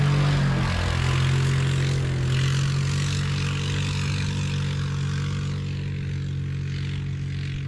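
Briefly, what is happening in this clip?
Off-road vehicle engine running steadily.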